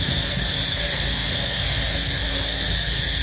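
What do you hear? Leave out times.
Steady chorus of forest insects, a constant high-pitched drone that does not let up, over a low rumble.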